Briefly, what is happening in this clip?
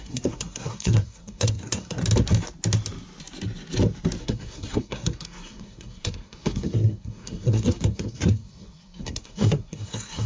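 Irregular knocks, taps and rubbing of wooden ceiling cladding boards being handled and pushed into place against the boards already fitted.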